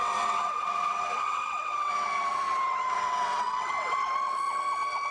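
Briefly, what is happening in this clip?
Several fire truck sirens sounding at once as the trucks drive past, slow wails overlapping with fast yelping sweeps.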